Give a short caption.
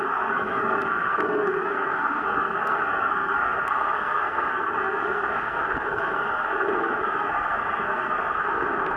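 Muffled underwater noise picked up by a camera held underwater while snorkeling.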